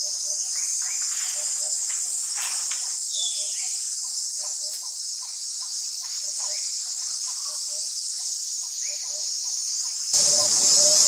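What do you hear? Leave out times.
Steady high-pitched drone of insects, with faint short chirps scattered through it.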